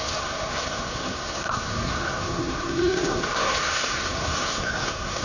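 Fresh banana leaves rustling and crackling as they are handled and folded, with a sharp click a little under two seconds in.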